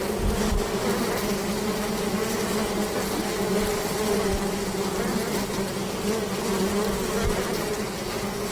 Prague, Czech Republic - Pigs and bees
Pigs and bees in Toulcův dvur in Hostivař.
4 August, ~13:00